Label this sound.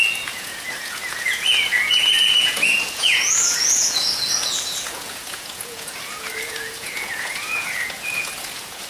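bird song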